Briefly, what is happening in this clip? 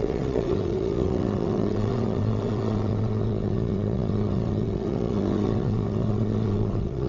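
2024 Kawasaki KLX 300 single-cylinder four-stroke dirt bike engine running steadily under throttle while riding a dirt trail at about 13 to 15 mph.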